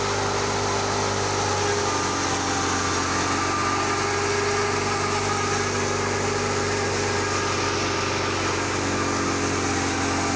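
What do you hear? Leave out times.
Fiat 640 tractor's four-cylinder diesel engine running steadily, driving a thresher through its PTO shaft, with the thresher's drum and belt pulleys running along with it.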